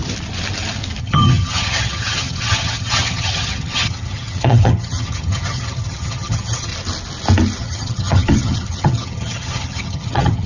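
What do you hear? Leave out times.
Plastic-gloved hands rolling croquette balls in flour in a ceramic dish: soft rustling and brushing.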